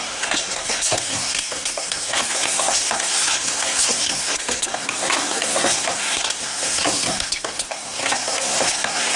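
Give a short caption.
Pneumatic ring cap filling machine running: a dense clatter of small clicks and knocks over a steady hiss.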